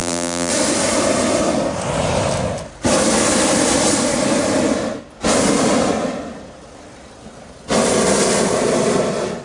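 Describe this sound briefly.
Hot-air balloon's propane burner firing in four blasts at lift-off, each starting and stopping abruptly.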